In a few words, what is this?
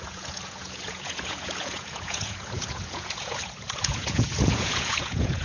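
wind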